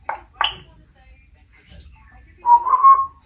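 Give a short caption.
Congo African grey parrot giving two short clicks.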